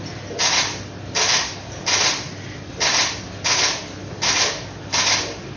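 DSLR shutter firing over and over in continuous shooting mode, a short sharp clack about every three-quarters of a second, seven times.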